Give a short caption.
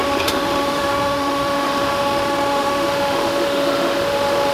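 Metal-forming press running with a steady machine hum and a whine of several steady tones. A few sharp metallic clicks come through as the punch-and-flange die is worked on aluminium sheet.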